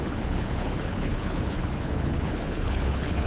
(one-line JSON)
{"title": "stromboli, ginostra - rain and wind", "date": "2009-11-05 11:28:00", "description": "rainy day, aggressive sirocco winds tortouring nerves", "latitude": "38.79", "longitude": "15.19", "altitude": "94", "timezone": "Europe/Rome"}